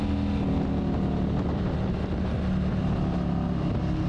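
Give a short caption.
Motorcycle engine running at road speed, its pitch rising and falling several times as the throttle is opened and rolled off, over steady wind noise.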